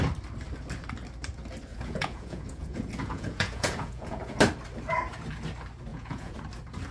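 German shepherd puppies chewing on beef tracheas: scattered sharp cracks and knocks, the loudest a little under four and a half seconds in, with a brief whimper just after it.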